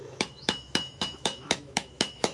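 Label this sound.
hammer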